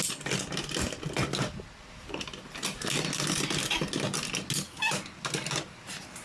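Plastic transforming robot toy's jointed parts clicking and snapping as they are folded and pressed into place by hand, in irregular clusters of sharp clicks.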